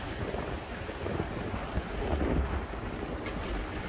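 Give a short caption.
Hong Kong double-decker tram running along its rails, heard from the upper deck at the open front window, with wind buffeting the microphone in gusts over a low rumble.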